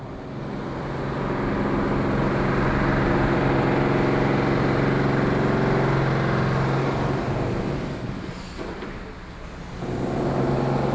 Sec., Hankou St., Wanhua Dist., Taipei City - Construction
Construction, The inside of the building construction, Binaural recordings, Sony PCM D50 + Soundman OKM II, ( Sound and Taiwan - Taiwan SoundMap project / SoundMap20121115-1 )
Wanhua District, 漢口街二段83巷2號, 15 November 2012